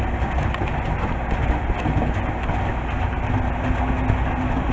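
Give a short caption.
HO scale model train running on the layout's track: a steady whir of the locomotive motor with the rumble of small wheels on rail.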